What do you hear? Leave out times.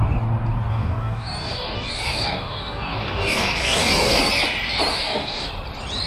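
Losi LST 3XLE brushless electric RC monster truck driving on grass: the motor and drivetrain whine in several bursts that rise and fall in pitch as it accelerates and lets off.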